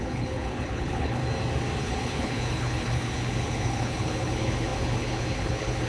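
A 2007 Fadal VMC 4020HT vertical machining center powered up and running: a steady hum with a faint high whine over an even hiss.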